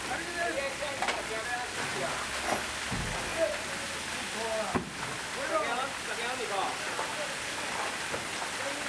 Fruits and vegetables wholesale market
Sony Hi-MD MZ-RH1 +Sony ECM-MS907
8 March 2012, 05:44